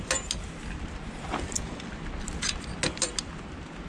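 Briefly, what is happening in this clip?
Caulking gun laying construction adhesive, its metal trigger and ratchet giving short, sharp clicks at an irregular pace.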